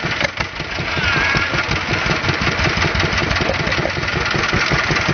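Small green stationary engine running, its exhaust beating in quick, regular strokes.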